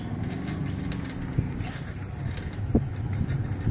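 Motor vehicle running along a road: a steady low rumble with an engine hum that swells and fades over the first couple of seconds, and a short knock about three seconds in.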